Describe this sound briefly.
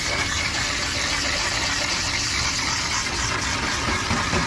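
Recirculating dog-bathing system running steadily: its pump motor drives shampoo water through a hose nozzle that sprays into a wet dog's coat.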